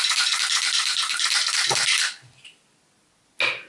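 Plastic garlic grater rasping garlic, a quick even scraping rattle of about ten strokes a second that stops abruptly about two seconds in; the cheap gadget is stiff to work. A short handling noise follows near the end.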